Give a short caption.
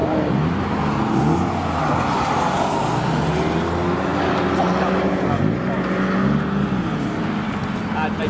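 Cars lapping a race track, their engines revving up and falling away through the gears as they pass.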